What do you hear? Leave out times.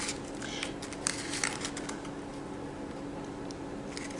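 Light handling noises as a small cardboard box and a Sphero Mini robot ball are picked up and set back down on a paper poster map: faint scattered taps and scrapes.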